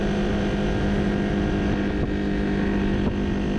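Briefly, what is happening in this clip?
Barton Volcano 50cc moped's engine running under way, fitted with a 15-tooth front sprocket instead of the stock 12-tooth. It keeps a steady note.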